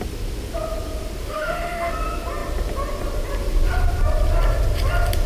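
Rabbit hounds baying, a run of repeated drawn-out calls at different pitches overlapping from about half a second in: typical of hounds giving tongue on a rabbit's trail.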